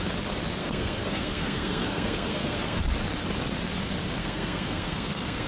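Steady hiss of an old film soundtrack, with a faint tick about half a second in and a short low thump about two and a half seconds in.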